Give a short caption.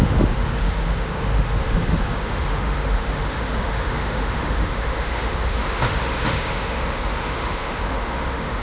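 City street traffic.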